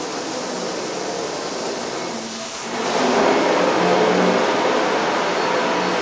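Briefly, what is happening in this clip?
Motionmaster 3-axis CNC router running through its axis moves, its drives sending the table and head back and forth with a steady whirring machine noise.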